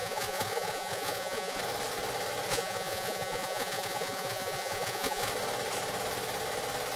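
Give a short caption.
A steady mechanical drone with a dense buzz, holding an even level throughout.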